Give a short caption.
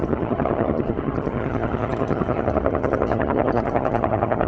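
Bell UH-1 helicopter flying low past, its two-blade main rotor beating in a fast, even chop over a steady engine hum.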